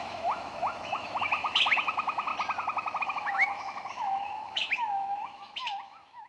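Birds calling: repeated short rising whistles, a fast trill of about a dozen notes a second through the middle, and sharp high chirps. It fades out shortly before the end.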